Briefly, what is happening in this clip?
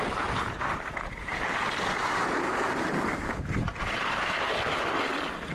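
Wind rushing over the microphone of a skier's camera at speed.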